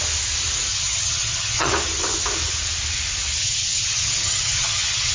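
Air spray gun hissing steadily while spraying red paint onto a camper body, over a steady low hum. A brief louder sound about one and a half seconds in.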